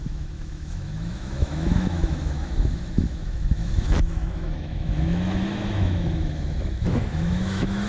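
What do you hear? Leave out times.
Lada Niva engine revved in about four rising surges as the car strains to climb out of a muddy creek bank.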